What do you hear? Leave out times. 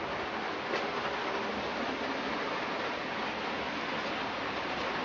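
Model train running on the layout's track.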